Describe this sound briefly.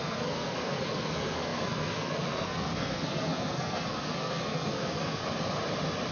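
Small waterfall pouring over granite boulders into a plunge pool: a steady, unbroken rush of falling water.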